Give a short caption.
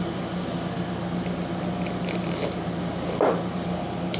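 Socket ratchet on a plunger retainer bolt of a CAT pressure washer pump.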